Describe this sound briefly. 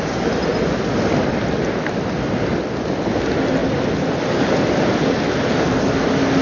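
Steady wind on the microphone and river water lapping while a large bulk carrier passes close, the noise broken by two abrupt cuts.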